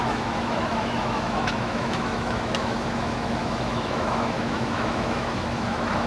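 Steady background noise with a constant low hum, and a few faint clicks about two seconds in.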